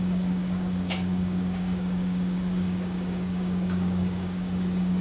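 Steady low machine hum, with a few light clicks, the clearest about half a second in.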